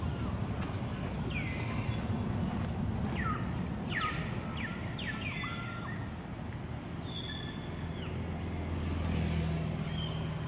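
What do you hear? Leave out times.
Outdoor ambience: a steady low rumble of distant traffic.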